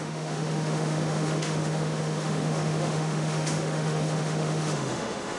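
Yanmar RHS40DL rice huller running with a steady hum and rushing noise. About four and a half seconds in it is switched off, and the hum drops in pitch and fades as the machine winds down.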